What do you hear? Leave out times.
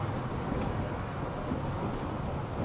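A tram under way, heard from aboard: a steady rumble of wheels on rails, with scattered clicks and knocks over the track and a faint whine that rises and falls as the tram speeds up and slows.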